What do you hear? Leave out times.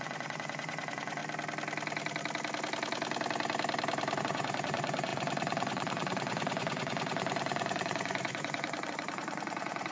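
Jensen Model 35 toy steam engine with an unplated brass boiler, running steadily under steam.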